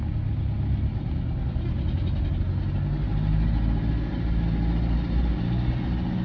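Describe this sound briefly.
Vehicle engines labouring up a steep incline.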